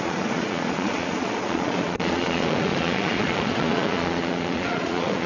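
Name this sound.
shredder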